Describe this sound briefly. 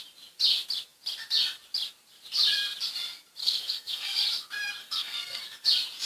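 Small birds chirping: a near-continuous run of short, high chirps with brief pauses between runs.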